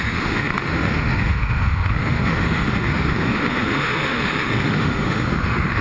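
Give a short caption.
Freefall airflow blasting over a helmet-mounted camera: a loud, steady rush of wind.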